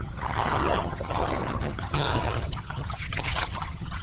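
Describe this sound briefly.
Shallow lake water sloshing and lapping close by.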